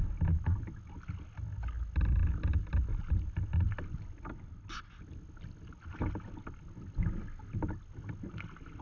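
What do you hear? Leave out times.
Water lapping and splashing against the hull of a moving sea kayak, with wind buffeting the microphone in uneven gusts.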